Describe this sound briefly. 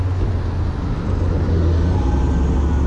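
City street traffic.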